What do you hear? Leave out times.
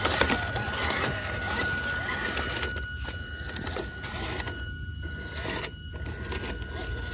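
Small RC rock crawler running on a 180 brushed motor and plastic gearbox, with a steady high whine throughout and scattered knocks and scrapes over rough ground.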